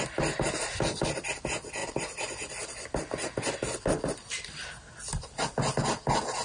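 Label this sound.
coloured pencil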